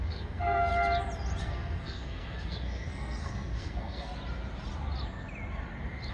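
A train horn sounds once, briefly, about half a second in, over scattered bird chirps and a steady low rumble.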